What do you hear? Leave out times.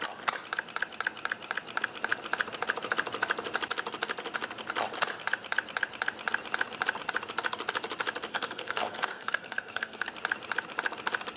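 Miniature 2.22 cu. in. bar-stock hit-and-miss engine running: its mechanism clicks in a fast, even clatter.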